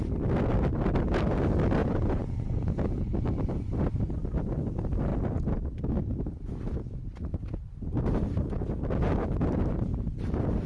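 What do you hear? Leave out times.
A 4x4's engine running and revving under load while the wheels try to find grip in deep snow.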